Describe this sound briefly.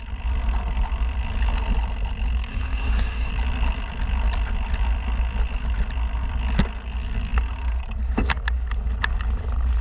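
Mountain bike descending a dirt singletrack, heard from a helmet-mounted camera. Wind buffets the microphone with a heavy low rumble, and the tyres run over dirt with scattered clicks and knocks from the bike.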